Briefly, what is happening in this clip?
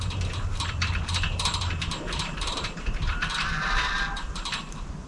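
Light, irregular clicking and ratcheting of small metal hardware being worked by hand on a galvanized steel tube door frame.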